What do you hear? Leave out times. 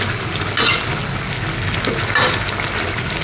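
Mixed vegetables and bean sprouts sizzling in a wok in a shallow broth.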